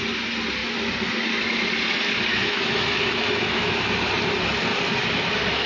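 Steady machine noise: a constant hum with a hiss over it.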